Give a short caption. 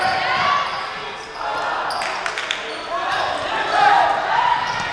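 Basketball game sounds on a hardwood gym court: the ball being dribbled, sneakers squeaking, and indistinct shouting voices from players and spectators.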